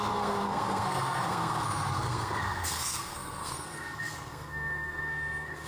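Fire engine driving away, its engine sound fading steadily over a few seconds, with brief hisses about two and a half seconds in.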